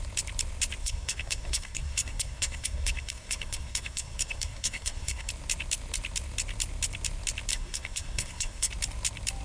Clockwork Timer 01
Clockwork mechanism ticking type 1. Unedited sound.
bomb, clock, clockwork, escapement, machine, mechanism, tic, tick, ticking, time, timepiece, timer, watch